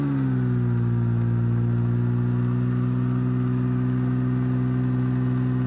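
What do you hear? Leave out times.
BMW M50B28 stroker straight-six engine revving up and down.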